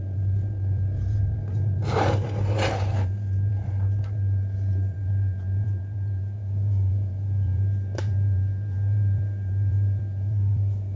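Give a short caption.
A steady low hum with a gently pulsing level.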